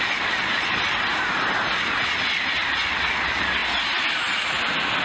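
French TGV high-speed train passing at speed: a loud, steady rushing noise of air and wheels on rail, with faint tones slowly falling in pitch as it goes by.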